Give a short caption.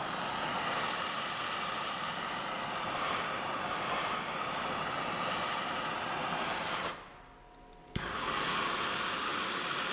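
Handheld gas torch burning with a steady roaring hiss as it heats a Jacobs drill chuck to loosen it on its tapered arbor.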